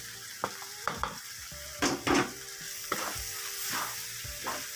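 Pork innards and liver sizzling in a metal wok while a wooden spatula stirs them, scraping and knocking against the pan several times, loudest about two seconds in.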